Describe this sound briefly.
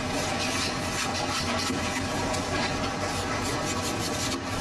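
A kitchen knife slicing and scraping the rind off a whole watermelon, with irregular sharp clicks of the blade and a steady background hum.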